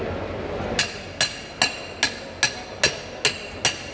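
A steel rebar rod strikes the back of a knife blade again and again, driving the blade through a large trevally to split it lengthwise. The sharp metallic clinks ring briefly, about two or three a second, starting about a second in.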